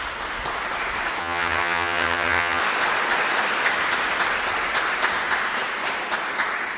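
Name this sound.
audience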